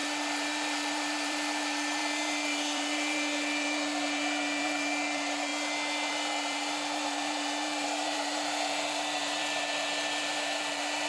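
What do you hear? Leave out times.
Blower fan of a DIY fluid-bed coffee roaster running steadily, blowing hot air up through coffee beans in the glass roasting chamber: an even rush of air over a constant motor hum.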